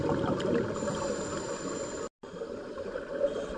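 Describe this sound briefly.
Underwater sound of scuba divers breathing through their regulators: a steady rushing, gurgling noise.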